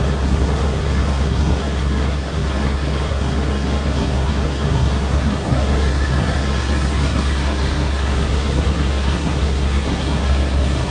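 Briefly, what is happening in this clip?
Helicopter in flight heard from inside the cabin: a loud, steady low drone of the rotor and engine with faint constant whining tones and rushing air over it.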